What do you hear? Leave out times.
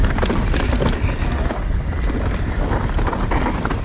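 Mountain bike riding fast down a dirt trail: wind buffeting the camera microphone, with tyres rolling on the ground and frequent knocks and rattles from the bike over bumps.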